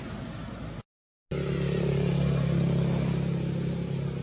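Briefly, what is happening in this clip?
A vehicle engine idling steadily, a low even hum.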